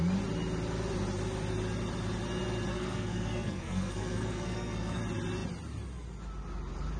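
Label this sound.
tractor engine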